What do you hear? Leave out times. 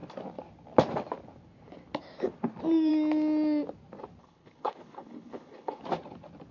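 A cardboard LEGO Hero Factory set box handled and pried at, giving many small clicks, crinkles and scrapes as its tape seal holds.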